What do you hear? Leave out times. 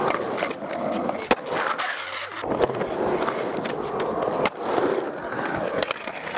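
Skateboard wheels rolling on a smooth concrete bowl as the rider carves through it, with a few sharp clacks from the board.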